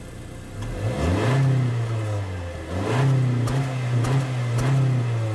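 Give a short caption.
2016 Honda Civic's 1.5-litre turbocharged four-cylinder engine, heard at the dual exhaust outlets. It idles steadily.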